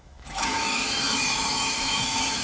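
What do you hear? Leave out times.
Electric motor-driven centrifugal water pump running.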